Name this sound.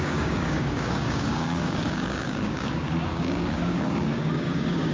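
ATV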